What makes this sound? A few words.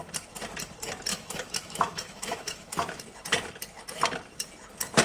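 kerosene lantern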